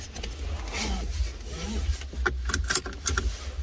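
A seatbelt being handled in a car cabin: a few small clicks and rattles come about two and a half to three and a half seconds in, over a low steady rumble.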